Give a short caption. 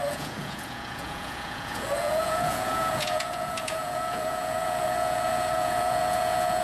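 Hydraulic pump of an enclosed car-transport trailer's rear door and liftgate running. A few short bursts of whine come first.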